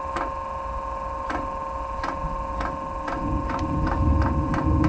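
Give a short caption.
First-generation Eberspächer Airtronic diesel air heater starting up.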